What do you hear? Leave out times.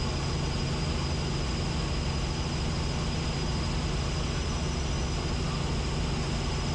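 Helicopter in flight: steady, loud rotor and engine noise, a low drone with a thin, steady high whine above it.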